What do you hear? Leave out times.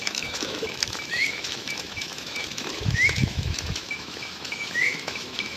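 A herd of goats walking along a dirt track: scattered hoof patter and shuffling.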